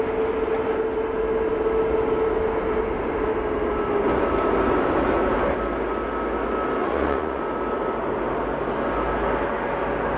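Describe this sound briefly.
Boeing 777-200ER's twin turbofan jet engines running as the airliner moves past close by.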